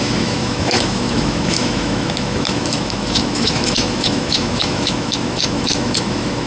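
Precision screwdriver working the small screws in a Samsung Galaxy S6 Edge's frame: a run of light metallic clicks, settling to about three a second.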